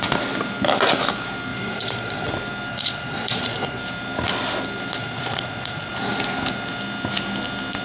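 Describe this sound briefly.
Small plastic Kinder Surprise toy pieces clicking and tapping irregularly as fingers handle and fit them together, with a few soft paper rustles from the toy leaflet.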